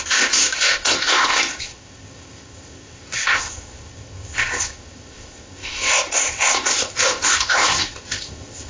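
Scissors snipping strips from a sheet of white drawing paper. There is a quick run of snips, then two single snips, then another run near the end.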